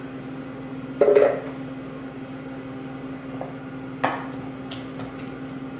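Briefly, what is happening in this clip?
A few separate knocks and clatters of kitchen utensils and dishes being handled on a countertop.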